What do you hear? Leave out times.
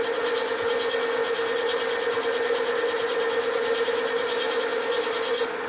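Metal lathe taking a facing cut across a cast iron gear blank: the tool scrapes the spinning face in a fast, even pulsing rasp over the steady hum of the running lathe, the cut still interrupted because the face has not yet cleaned up all the way around.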